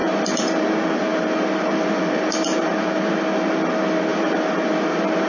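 Computer mouse clicking: two quick double clicks about two seconds apart, over a steady faint mains hum and microphone hiss.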